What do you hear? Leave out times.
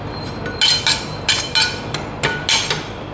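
Steel spatulas chopping and tapping on a frozen ice cream plate, breaking up chocolate candies. The sharp metal clicks come in quick irregular runs with short pauses, over a steady low hum.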